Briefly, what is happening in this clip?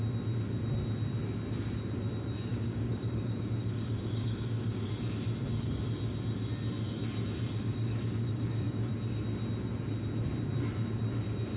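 Steady low machine drone of heavy industrial equipment.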